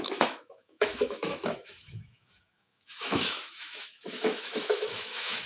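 Clear plastic packing wrap rustling and crinkling on and off while plastic storage jars are unwrapped and lifted out of a cardboard box.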